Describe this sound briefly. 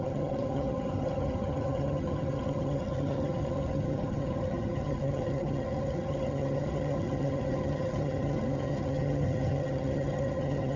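A moving train heard from on board, running over multi-track main line and pointwork.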